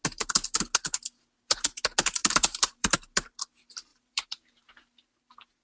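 Typing on a computer keyboard: quick runs of keystrokes that thin out to scattered single taps after about three and a half seconds.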